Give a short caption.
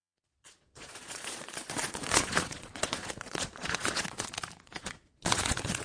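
A foil-lined potato chip bag being handled and pulled open.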